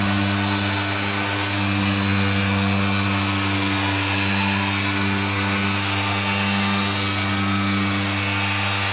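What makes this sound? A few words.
car polisher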